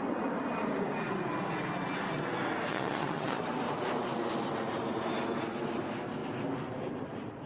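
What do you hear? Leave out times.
Airliner passing low overhead.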